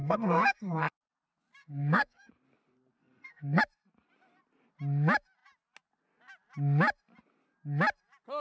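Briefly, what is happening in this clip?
Loud goose honks.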